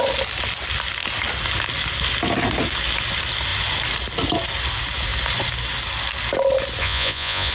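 Chopped vegetables tipped into a hot, oiled cast-iron Dutch oven with a ringing clatter, then sizzling steadily in the oil with scattered small pops. A second ringing clink from the pot about two-thirds of the way through.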